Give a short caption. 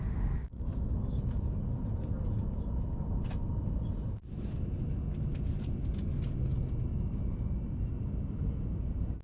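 Running noise of a Hokuriku Shinkansen train heard from inside the passenger cabin.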